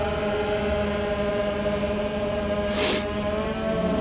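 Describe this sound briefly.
DJI Phantom quadcopter's four motors and propellers buzzing in flight, a steady multi-tone hum whose pitch wobbles as the throttle changes while it climbs and manoeuvres. The hum eases a little as the drone flies away.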